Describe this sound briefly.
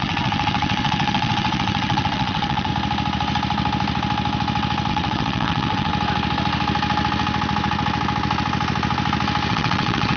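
A small engine running steadily with a rapid, even knock.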